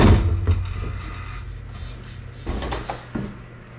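Hard plastic case sliding and scraping along aluminium roof-rack slats, fading within the first half second, then a few faint scuffs and knocks as it is shifted into place.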